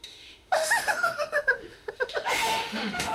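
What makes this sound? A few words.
laughter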